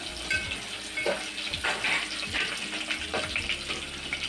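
Crushed garlic cloves, dried red chillies, cumin and mustard seeds frying in hot oil, sizzling with many irregular pops and crackles as a spoon stirs them: the tempering (tadka) for a dal.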